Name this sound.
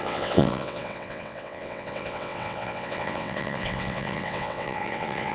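chainsaw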